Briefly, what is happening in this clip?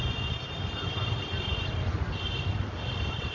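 Outdoor ambience: a steady low rumble under a high, thin whistling tone that comes and goes.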